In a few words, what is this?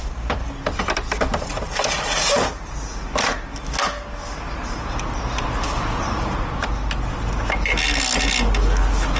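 cut-off saw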